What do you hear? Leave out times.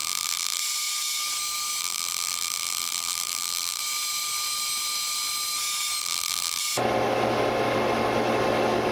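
Metal lathe turning a 1144 stressproof steel bar, a loud steady high-pitched whine with a held tone.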